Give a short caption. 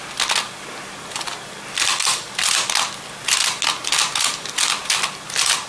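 A Rubik's smart cube being turned rapidly by hand during a timed solve: fast runs of sharp plastic clicks and clacks as the layers snap round, broken by short pauses.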